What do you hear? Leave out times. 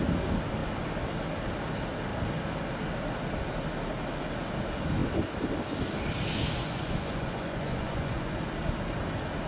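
Class 156 diesel multiple unit standing at the platform with its underfloor diesel engines running in a steady low rumble.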